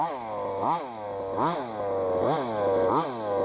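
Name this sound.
RC car engine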